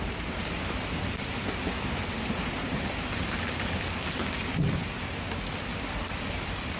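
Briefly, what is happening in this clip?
Steady rain falling on a wet stone-paved street, an even hiss.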